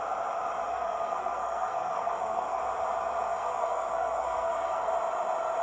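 Paxman Valenta engine sound of a Class 43 HST power car, played by a Hornby Twin Track Sound decoder through a small Zimo speaker in an OO gauge model as it runs slowly along the track. A steady engine drone with a constant mid-pitched tone, slowly growing louder.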